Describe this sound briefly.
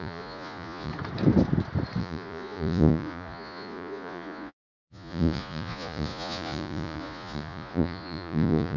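Racing pigeon cooing: repeated groups of low, throaty coos.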